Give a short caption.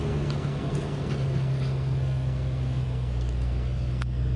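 Diesel engine of a Dongfeng logging truck loaded with acacia logs, running steadily under load at low speed.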